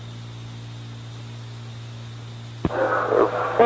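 Steady low hum and hiss of an old archival recording, then a click about three seconds in as a man's voice starts, narrow and thin like a radio transmission.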